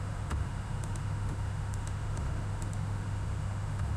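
Separate keystrokes and clicks on a computer keyboard and mouse, a few sharp ticks about half a second to a second apart, over a steady low hum.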